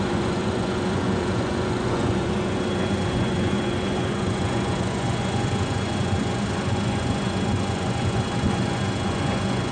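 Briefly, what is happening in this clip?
Steady cockpit noise of a Challenger business jet taxiing: engines at low thrust with the cabin fans, an even rushing noise with a few constant hums and a faint high whine.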